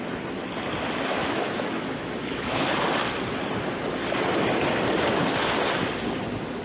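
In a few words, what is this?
ocean waves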